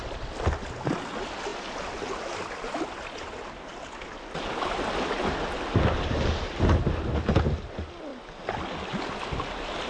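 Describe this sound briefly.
Fast river rapids rushing around a kayak's hull.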